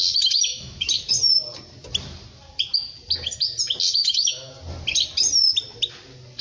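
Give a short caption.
European goldfinch singing.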